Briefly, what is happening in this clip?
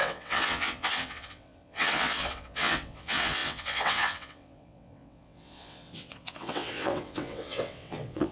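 Lever-lock impression tool being turned and rocked in the keyhole of a CR Serrature lever lock.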